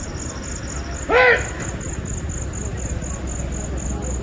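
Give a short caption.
Crickets chirping in a rapid, even pulse, over a low steady rumble. Three short, loud calls that rise and fall in pitch cut through.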